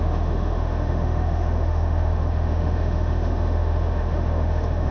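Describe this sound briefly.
A boat's engine running steadily, a constant low hum with no change in speed.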